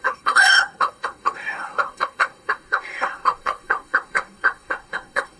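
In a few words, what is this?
chicken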